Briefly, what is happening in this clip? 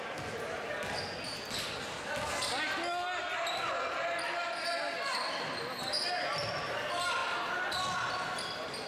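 Basketball bouncing on a hardwood gym floor during play, under constant overlapping voices of players and spectators calling out, all echoing in a large gymnasium.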